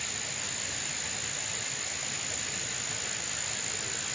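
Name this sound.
insects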